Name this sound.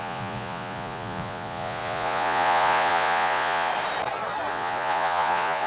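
crowd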